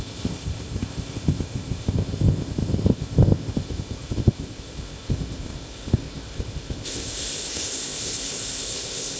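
Small live-steam locomotive hissing steam at close range. For most of the time irregular low knocks and rumbles run under it, then about three-quarters of the way in a steady, even hiss with a low hum takes over.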